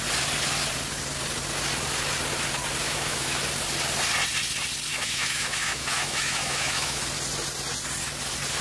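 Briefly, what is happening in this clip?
Gas-engine pressure washer running, its spray jet hissing hard against a cast-aluminium automatic transmission case.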